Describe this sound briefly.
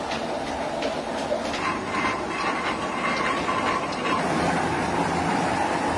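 Rotary veneer peeling lathe running as it peels a log into a continuous sheet of veneer: loud, steady machine noise.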